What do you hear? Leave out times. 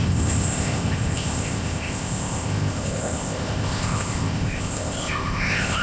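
Outdoor forest ambience.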